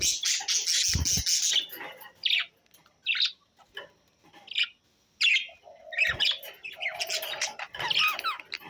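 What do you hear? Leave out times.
A group of pet budgerigars chattering and warbling, in dense stretches of fast chirps broken by short gaps with only single chirps.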